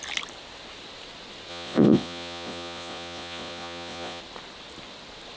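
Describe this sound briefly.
Kitchen work: a few scattered knocks and clinks of dishes and utensils.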